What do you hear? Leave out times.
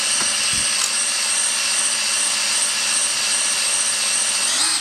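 Cordless drill spinning a stone cylinder hone inside a rusted, pitted small-block Chevy cylinder.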